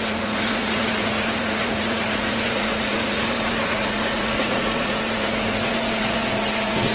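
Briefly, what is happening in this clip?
Automatic hydraulic waste-paper baler running.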